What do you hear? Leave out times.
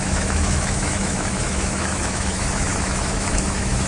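Meat pieces in a thick white sauce simmering in a frying pan: a steady crackle of small bubbles popping.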